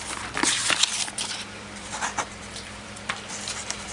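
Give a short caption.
Hands handling a phone's retail box and its packaging: irregular rustling, scraping and sharp clicks and knocks, with a steady low hum underneath.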